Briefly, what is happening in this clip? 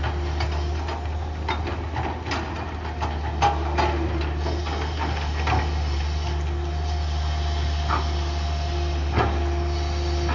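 CAT 320D hydraulic excavator's diesel engine running steadily as the arm and bucket work an earth bank, with a whine that comes and goes. Sharp clanks and knocks from the bucket and linkage are scattered through it.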